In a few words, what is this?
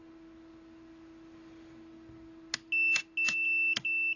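multimeter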